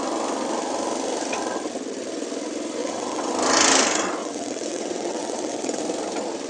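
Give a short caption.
Small carburetted engine of a homemade Mini Beep amphibious Jeep running as it drives off-road through bush.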